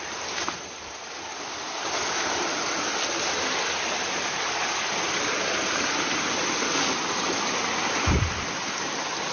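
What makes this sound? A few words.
stream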